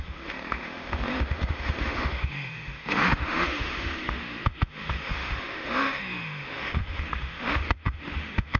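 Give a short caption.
Dirt bike engine revving up and down over and over as the rider accelerates and backs off around a motocross track, heard from a helmet-mounted camera, with wind noise and occasional sharp knocks.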